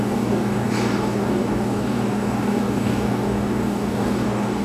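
Steady low hum with a light hiss over it, and a faint brief rustle about a second in.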